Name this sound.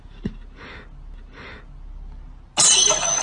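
water tap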